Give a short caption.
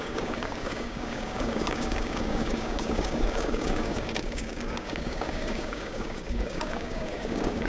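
Mountain bike riding down a dirt trail.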